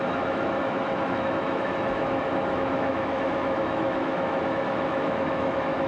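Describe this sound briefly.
Axelson engine lathe running steadily under power, its spindle turning, with a constant whine over a even mechanical hum.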